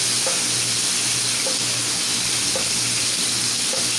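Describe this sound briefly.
Meat sizzling steadily in hot fat on a plough-disc griddle over a gas burner.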